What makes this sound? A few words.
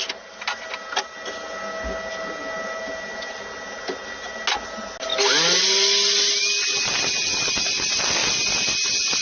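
angle grinder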